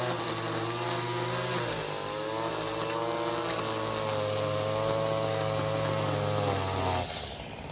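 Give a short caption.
String trimmer (weed eater) running and cutting grass and weeds down to the dirt.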